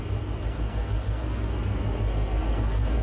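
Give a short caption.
RailFirst VL-class diesel locomotives hauling a freight train slowly, their engines rumbling louder as they draw near.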